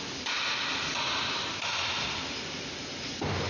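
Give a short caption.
Railway coach workshop noise.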